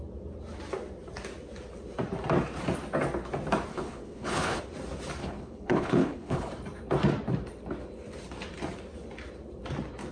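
Plastic clicks and knocks with brief fabric rustling as the grass-catcher bag and its frame are handled and fitted onto a Sun Joe electric lawn mower. A few sharper knocks stand out, about two and a half, six and seven seconds in.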